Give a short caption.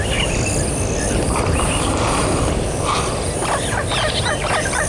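Evening waterhole ambience: frogs and birds give short scattered calls over a steady high insect chirping.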